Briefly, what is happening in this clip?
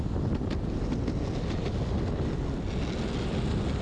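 Steady wind noise buffeting the microphone over the continuous rumble of a Max 4 Pro hub-motor electric skateboard's wheels rolling on pavement.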